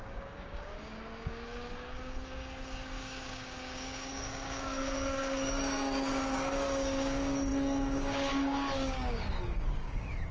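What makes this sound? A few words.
RC airplane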